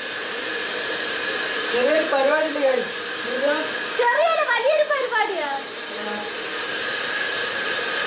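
Handheld electric hair dryer blowing steadily, a constant rush of air with a steady whine. A man's voice laughs over it twice, about two and four seconds in.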